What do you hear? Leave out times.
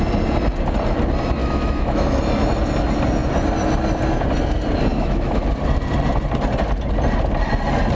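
V8 engine of an off-road racing 4x4 heard from inside the cab at speed on a gravel track, its note rising in pitch several times as the car accelerates. Under it runs a constant loud rumble of tyres on gravel and rattling bodywork.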